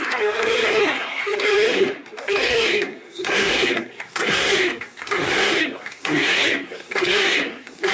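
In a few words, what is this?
crowd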